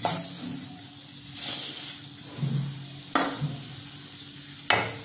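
A metal spatula scraping roasted ragi flour out of a metal kadhai into a glass bowl, with a few sharp scrapes and knocks against the pan.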